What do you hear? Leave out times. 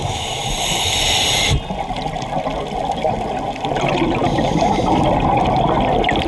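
Scuba diver breathing through a regulator underwater: short hissing inhales and long rushes of exhaled bubbles, in a few slow breath cycles.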